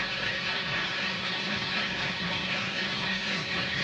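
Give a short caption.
Steam locomotive working, a steady, loud roar of exhaust and running gear.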